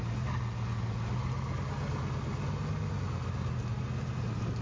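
Bugatti Veyron Grand Sport Vitesse's quad-turbocharged W16 engine running at idle, a steady low hum that lifts slightly in pitch in the middle.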